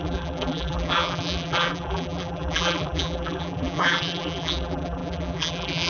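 A woman panting, with a series of short hard breaths out through the mouth, from the burn of very spicy chicken. A few small sharp clicks come between the breaths.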